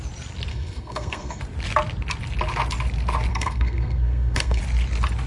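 Light pattering and rustling of shredded cheese sprinkled by hand onto slider buns in a disposable aluminium foil pan. A few sharp ticks stand out, the sharpest about one and a half seconds in, over a low steady rumble.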